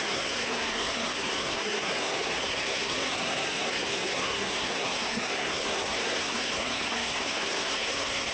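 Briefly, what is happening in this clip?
Small stream running steadily, a continuous rush of water. It is overlaid with a copy of the same stream sound EQ-boosted at the peak frequencies of a higurashi cicada call, which adds several faint steady high tones over the rush.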